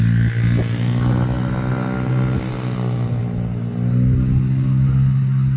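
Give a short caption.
A motor vehicle's engine running close by.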